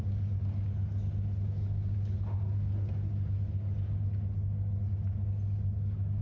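Steady low electrical hum, unchanging in pitch and level, with no other sound standing out.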